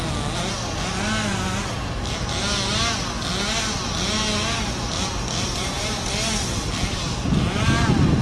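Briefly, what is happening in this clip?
Engine noise from passing motor vehicles: an engine whose pitch rises and falls again and again over a steady low hum.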